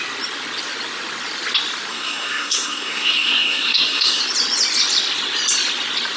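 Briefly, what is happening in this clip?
Young bald eagle giving high piping calls.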